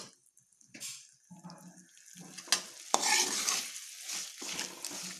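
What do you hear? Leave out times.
Steel ladle scraping and clacking against a pan as a thick masala is stirred, over a light sizzle of frying.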